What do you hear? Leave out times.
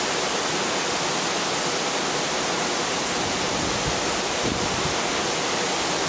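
Water of a rocky cascade rushing steadily.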